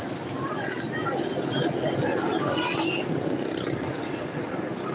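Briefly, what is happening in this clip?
Road traffic and vehicle noise from a ride along a busy city street, with snatches of voices over it.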